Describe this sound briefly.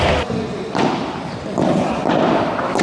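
Padel ball in a rally.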